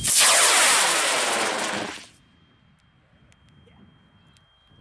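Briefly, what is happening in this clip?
A CTI I297 Skidmark high-power rocket motor igniting under a 4-inch Honest John model rocket.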